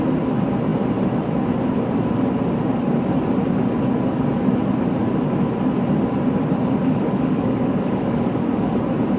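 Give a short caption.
Steady background hiss with a faint constant hum, unchanging throughout; no distinct handling sounds stand out.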